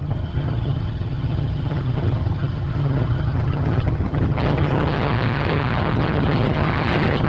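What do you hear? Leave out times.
Wind buffeting the microphone.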